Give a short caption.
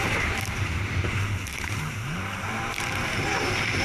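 Stand-up jet ski racing at full throttle, heard from a camera on the craft: a steady, loud engine and jet-pump drone mixed with wind and spray.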